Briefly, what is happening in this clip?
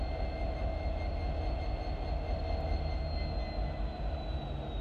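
EMD 710 two-stroke diesel of an SD70ACe locomotive auto-starting from cold. Over a low rumble come two spells of steady high tones.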